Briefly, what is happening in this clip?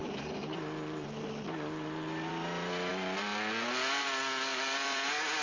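Hyundai Genesis Coupe Pikes Peak race car's engine revving up and falling back again and again as the driver goes on and off the throttle, heard from under the car with heavy road and wind noise.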